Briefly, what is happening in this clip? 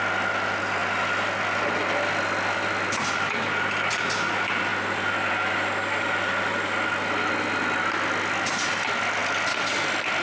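Automatic tapping machine with indexing table and vibrating bowl and linear feeders running: a steady low buzz and a steady high whine.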